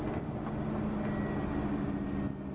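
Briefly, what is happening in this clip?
Detroit Diesel 6V92TA two-stroke V6 diesel of a 1990 Orion I bus, heard from inside the rear of the cabin, pulling the bus along under load.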